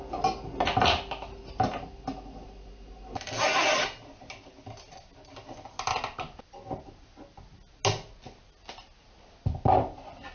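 Clinks, taps and knocks of a wire-basket frame and perforated metal strip being handled and set down on a wooden tabletop. A brief scraping rustle comes about three and a half seconds in, and the sharpest knocks come near the end.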